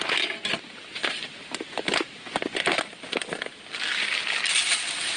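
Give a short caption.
An aluminium mess tin and its lid being handled: light metallic clinks, knocks and scrapes.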